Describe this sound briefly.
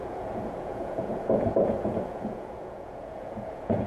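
Plastic Irwin Quick-Grip bar clamps being handled and squeezed down on a wooden belt-loop press form: scattered clicks and knocks in small clusters, over a steady hum.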